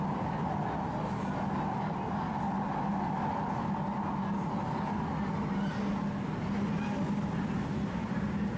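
Interior running noise of an MTR Tung Chung Line K-train electric multiple unit travelling between stations: a steady rumble with a low hum and a higher drone, unchanging throughout.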